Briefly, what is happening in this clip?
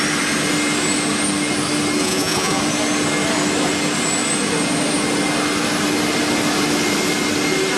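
Chencan CC-MS2030AC CNC router's spindle running with a steady whine while its cutter engraves a wooden board, over a steady rushing noise.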